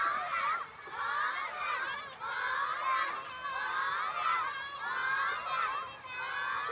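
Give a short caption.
A crowd of young children shouting and cheering, many high voices over one another, swelling and dipping in waves.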